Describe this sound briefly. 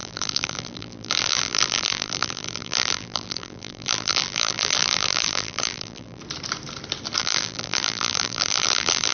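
Plastic 3x3 speed cube being turned rapidly during a timed solve.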